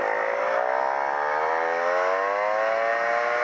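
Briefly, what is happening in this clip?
Honda PA50II Hobbit moped's small two-stroke single-cylinder engine pulling away.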